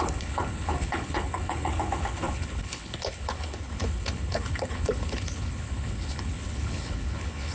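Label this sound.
spatula stirring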